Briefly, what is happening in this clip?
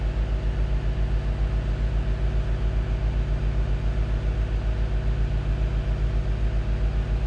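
Loud, steady low hum of a running engine or machine, with a fast, even pulse and fixed tones that do not change in pitch.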